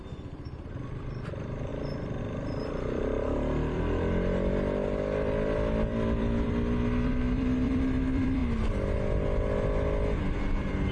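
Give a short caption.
Bajaj Pulsar RS200's single-cylinder engine accelerating on the move.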